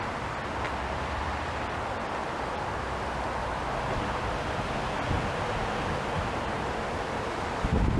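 Steady distant vehicle rumble, with wind buffeting the microphone in strong gusts near the end.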